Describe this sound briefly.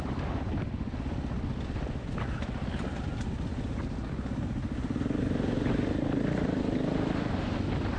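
Single-cylinder four-stroke engine of a 2012 KTM 500 EXC dirt bike running on the trail under changing throttle.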